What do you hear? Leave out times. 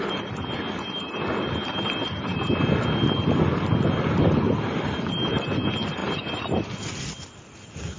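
Mountain bike, a 2013 Specialized S-Works Enduro 26, riding a dirt trail.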